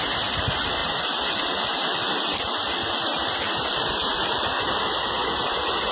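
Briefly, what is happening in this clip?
Running water rushing steadily, an even noise with no breaks.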